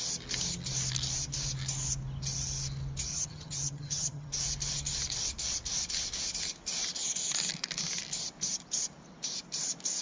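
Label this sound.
spray can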